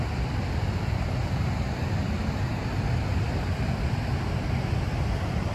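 Steady rush of flowing water, an even, unbroken noise.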